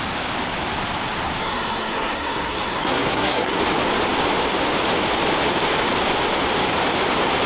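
Mountain creek rushing over rocks, a steady rush of water. At first it is fainter, then about three seconds in it suddenly grows louder and brighter and holds steady.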